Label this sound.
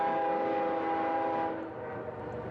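train horn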